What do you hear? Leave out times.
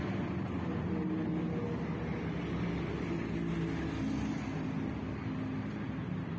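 City street traffic: a steady wash of road noise from passing cars.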